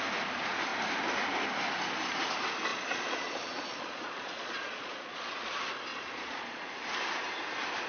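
Intermodal freight train cars loaded with highway trailers rolling past close by: steady wheel-on-rail noise with clickety-clack from the wheels.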